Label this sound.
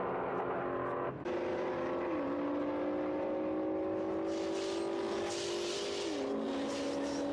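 car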